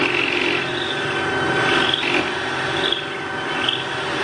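DeWalt cordless drill running steadily as its bit bores into the end grain of a square wooden leg. The pitch swells briefly about once a second as the bit cuts.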